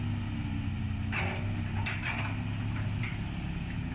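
Kobelco SK200 hydraulic excavator's diesel engine running steadily under work, with a few sharp clanks, the loudest about a second and a half and two seconds in.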